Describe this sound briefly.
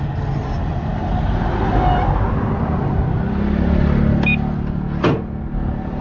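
Riding an open-sided NWOW trike: wind on the microphone and road noise rumble steadily.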